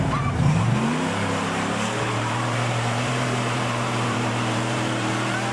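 Early Ford Bronco's engine revving up about a second in and then held steady at high revs under load as it climbs a wet rock chute, with water churning and splashing under the spinning tyres.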